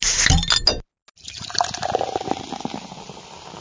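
A short clink of glass with a brief ring, then after a moment's gap a drink pouring into a glass, fading out.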